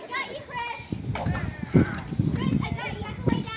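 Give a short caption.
Children shouting and squealing as they play, with a couple of sharp knocks.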